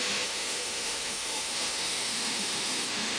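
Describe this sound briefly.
Handheld electric power tool running steadily with a motor whine.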